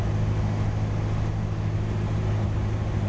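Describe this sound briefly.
Cessna 172 Skyhawk's piston engine and propeller droning steadily, heard inside the cockpit.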